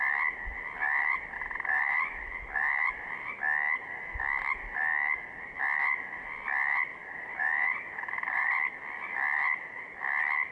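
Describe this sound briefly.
Pacific chorus frogs (Pseudacris regilla) calling.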